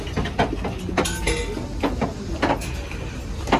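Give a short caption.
Shop-floor background: a steady low hum with scattered small clicks and knocks, about ten in all.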